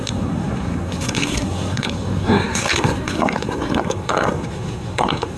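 Plastic makeup tubes and brushes being handled and set down on a wooden deck: scattered light clicks and taps, coming thicker near the end, over a faint steady hum.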